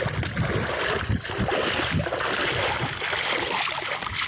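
Water splashing and sloshing as a man wades waist-deep and works a fishing net, dipping down into the pond, with irregular low thumps throughout.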